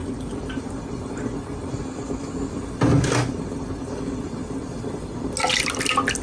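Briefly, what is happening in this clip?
Milk poured cup by cup into a pan of sautéed grated carrots, with about half a dozen short knocks and splashes of the measuring cup against the pan, over a steady low hum.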